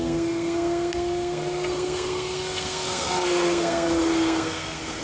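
Radio-controlled model airplane's motor and propeller giving a steady one-pitch drone in flight, growing somewhat louder with a small shift in pitch about three to four seconds in as it passes.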